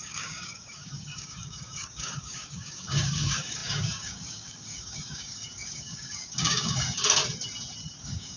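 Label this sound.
freight train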